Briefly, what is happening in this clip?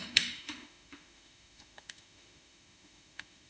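Small clicks, taps and knocks of a circuit board, its potentiometers and wires being handled on a workbench.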